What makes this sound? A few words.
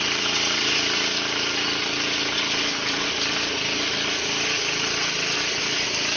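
rototiller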